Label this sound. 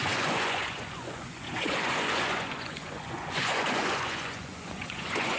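waves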